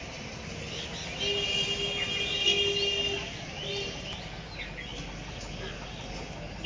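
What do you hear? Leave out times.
A vehicle horn sounding.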